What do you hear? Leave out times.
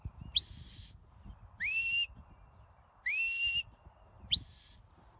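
Handler's shepherd whistle commands to a working sheepdog: two quick rising chirps.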